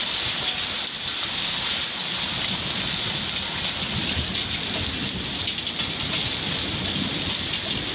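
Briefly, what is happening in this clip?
Heavy rain pouring steadily in a strong thunderstorm, a dense even hiss.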